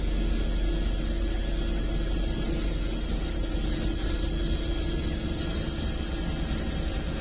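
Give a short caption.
Helicopter in flight: a steady low engine and rotor drone under a constant high turbine whine.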